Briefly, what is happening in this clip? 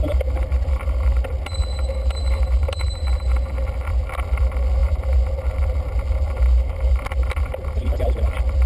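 Wind buffeting and riding noise on the microphone of a bicycle-mounted camera, a steady loud rumble with scattered clicks and rattles, sped up fourfold.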